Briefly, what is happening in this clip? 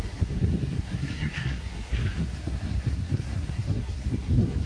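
Uneven low rumble of wind buffeting the microphone outdoors.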